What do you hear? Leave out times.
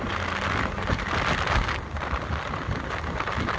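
Motorboat running across open water: a steady engine drone under a loud rush of wind on the microphone and water noise.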